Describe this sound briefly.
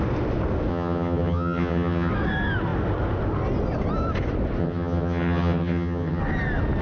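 Roller coaster ride at speed on a steel-track hybrid coaster: a loud, steady rush of wind buffeting the microphone over the rumble of the train on the track, with riders screaming and whooping on and off.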